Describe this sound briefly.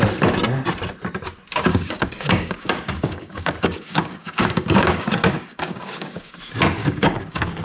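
Irregular clicks, knocks and rubbing of the Honda Gold Wing GL1500's plastic fairing covers and trim as a screwdriver backs out screws and the panels are pried and pulled loose.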